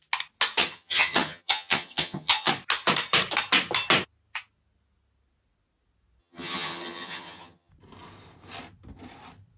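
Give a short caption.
Plastic toy packaging being handled and opened: runs of rapid plastic clicking and crackling.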